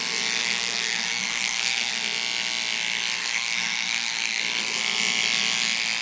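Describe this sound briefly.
Cordless electric beard trimmer running steadily as it cuts through short beard hair along the neck and jaw.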